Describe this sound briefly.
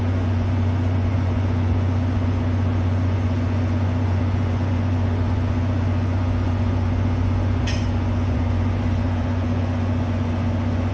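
JNR Class DE10 diesel-hydraulic locomotive's V12 diesel engine idling with a steady low hum.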